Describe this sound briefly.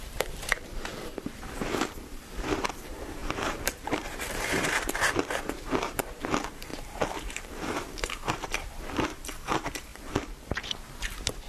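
Mouthfuls of shaved ice being chewed, a dense continuous run of crisp crunches and crackles, picked up by a clip-on microphone close to the mouth.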